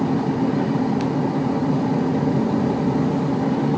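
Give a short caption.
Steady running noise inside a JR Hokkaido KiHa 54 diesel railcar moving slowly: a low engine and wheel rumble.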